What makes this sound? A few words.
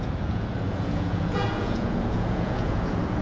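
road traffic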